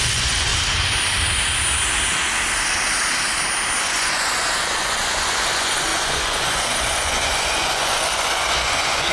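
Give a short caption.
Turbine-powered radio-controlled model helicopters in flight: a steady high turbine whine over rotor noise, with the pitch of the whine gliding up and down as the helicopters fly past.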